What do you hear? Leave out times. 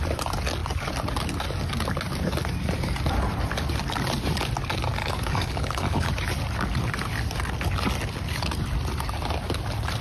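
A group of raccoons eating at a trough: a dense, irregular patter of crunching, smacking chewing and small clicks.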